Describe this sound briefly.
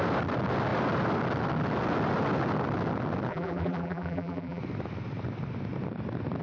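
Steady rush of wind on the microphone of a moving vehicle, mixed with road and engine noise.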